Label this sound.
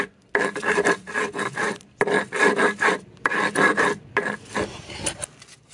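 scraping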